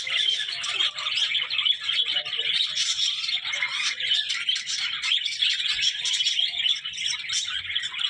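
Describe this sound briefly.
Budgerigars chattering continuously, a dense stream of rapid high-pitched chirps and warbles.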